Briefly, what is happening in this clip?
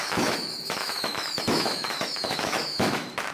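Dozens of small boxed firework cakes going off at once on a street, giving a dense, unbroken run of sharp cracks and bangs. Many high whistles overlap above the bangs throughout.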